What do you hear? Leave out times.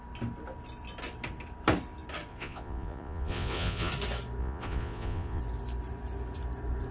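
Coin pusher arcade machine: coins clinking and clicking as they drop onto the moving pusher shelves.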